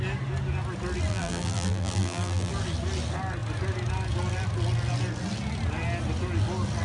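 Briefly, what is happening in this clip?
Engines of several small four-cylinder and V6 demolition derby cars running and revving, rising and falling in pitch.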